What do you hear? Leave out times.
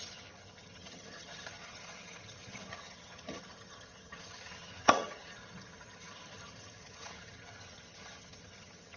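Macaroni sizzling faintly in a metal kadhai while a spatula stirs it, with a few sharp scrapes and knocks of the spatula against the pan.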